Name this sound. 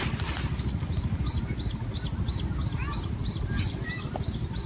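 bird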